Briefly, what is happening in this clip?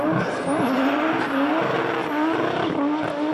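VW Scirocco drift car's engine held at high revs, its pitch wavering up and down as the throttle is worked through a drift, over the squeal of spinning rear tyres.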